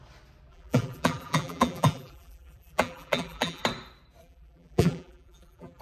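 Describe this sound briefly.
Sharp metal knocks and taps in quick clusters, with some scraping, as the cylinder of a Polaris 488 two-stroke snowmobile engine is worked loose and lifted off its crankcase studs.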